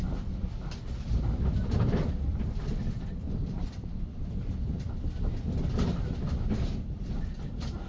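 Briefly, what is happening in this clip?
Cabin noise of a Hyundai New Super Aerocity city bus driving in traffic: the low rumble of its CNG engine, with road noise and short knocks and rattles.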